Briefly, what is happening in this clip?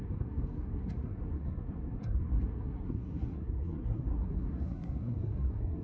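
Steady low road and engine rumble of a car cruising, heard inside the moving car's cabin.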